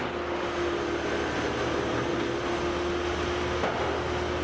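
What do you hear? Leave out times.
Steady, loud machinery din on a Herrenknecht tunnel boring machine's backup gantry: a deep hum with several steady tones over a hiss of ventilation and electrical equipment.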